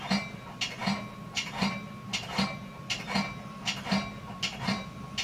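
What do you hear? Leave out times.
Commuter train's running rumble heard inside the cab car.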